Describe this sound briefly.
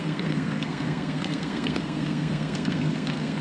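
Model coal train, led by a pair of model EMD F3 locomotives, rolling past on the layout's track: a dense patter of small wheel clicks and rolling rattle over a steady low hum.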